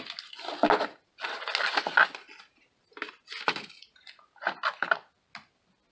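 Cardboard mailer box opened by hand: scraping and rustling of the flaps, with a sharp snap about a second in, then quieter handling as a trading card is drawn out of the stack.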